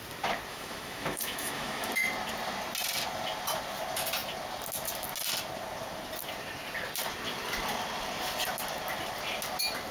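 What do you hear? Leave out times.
Boiled egg being peeled by hand: the shell cracks and is picked off in irregular small clicks and crackles.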